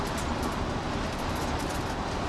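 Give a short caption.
Inside the cabin of an MCI 96A3 coach at freeway speed: a steady low diesel engine drone mixed with tyre and road noise, with faint clicks and rattles throughout.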